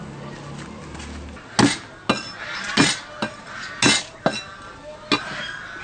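A cleaver knocking on a wooden chopping board as garlic cloves are crushed under it: about seven sharp, uneven knocks.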